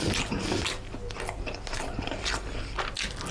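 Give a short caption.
Close-up eating sounds of a chicken curry leg piece with rice eaten by hand: biting and chewing, heard as many irregular mouth clicks and smacks.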